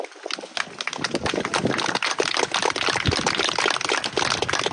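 Audience applauding: scattered claps from about half a second in swell into a full, dense round of clapping.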